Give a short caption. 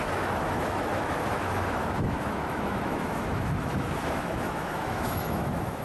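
City street traffic noise with wind buffeting the microphone.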